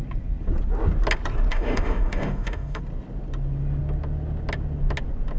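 Car driving, heard from inside the cabin: a continuous low rumble of engine and road. There are a few sharp clicks, and a steady low hum comes in for about two seconds past the middle.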